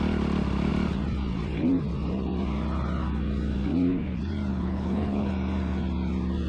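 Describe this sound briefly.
A 250cc motocross dirt bike engine running steadily at low revs.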